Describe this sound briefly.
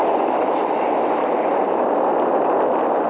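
Train running on the rails with a steady, loud noise.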